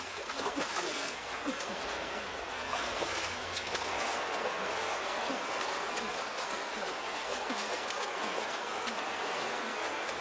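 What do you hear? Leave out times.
Steady rush of flowing water, with small gurgles through it.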